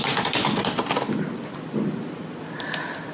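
Computer keyboard being typed on: a quick run of soft key clicks in the first half, then a few isolated clicks near the end.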